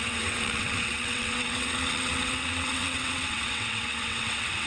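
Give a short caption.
2011 Suzuki GSX-R's inline-four engine running at highway cruising speed.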